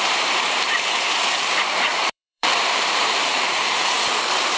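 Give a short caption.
Water jets of a floor-level splash-pad fountain spraying up and splashing down onto wet paving: a steady, even rush of falling water.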